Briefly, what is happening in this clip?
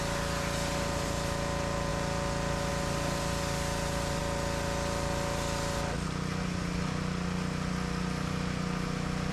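Small gasoline engine of a pressure washer running steadily.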